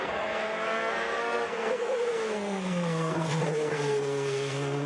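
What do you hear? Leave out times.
Single-seater race car engines at high revs: a Dallara F308 Formula 3 car with its Mercedes four-cylinder engine climbs through the gears, its pitch rising and falling again and again with each shift and braking.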